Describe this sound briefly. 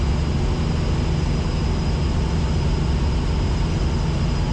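Helicopter in flight: steady, loud engine and rotor noise with a thin, high, steady whine over it.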